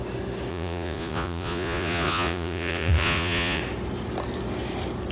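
Kitchen handling noises over a steady low hum: a sharp click about two seconds in, then a dull thump a moment later.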